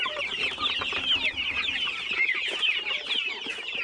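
A crowded flock of young, half-grown chickens cheeping continuously, many short high chirps overlapping.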